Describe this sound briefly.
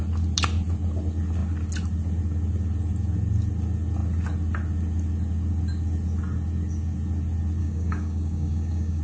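A steady low hum runs throughout, with scattered faint clicks and taps.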